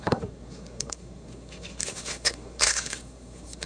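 A few short scrapes and crinkles as a metal spoon and a nopal cactus pad are handled on brown paper, the loudest about three seconds in.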